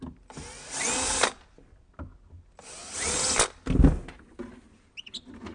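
Cordless drill/driver running in two bursts of about a second each, backing out the screws that hold the amp chassis in its cabinet. A dull thump follows just after the second burst.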